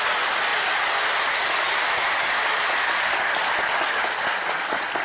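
Large audience in a hall applauding: dense, steady clapping that begins to die down near the end.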